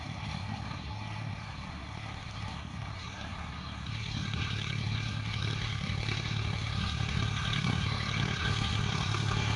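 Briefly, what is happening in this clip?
Swaraj 744 FE tractor's three-cylinder diesel engine running steadily while driving a rotavator that churns through the soil.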